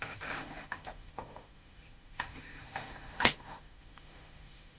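Metal ladle stirring liquid in a metal pot over a wood fire: faint scraping and light clinks, with one sharper clink about three and a half seconds in.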